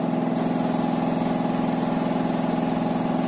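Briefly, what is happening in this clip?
Single-cylinder 'dompeng' diesel engine running at a steady pitch, driving a homemade table circular saw.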